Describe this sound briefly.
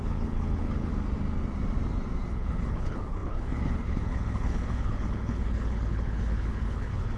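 Honda Africa Twin's parallel-twin engine running at a steady cruise under a constant low rumble of wind and road noise.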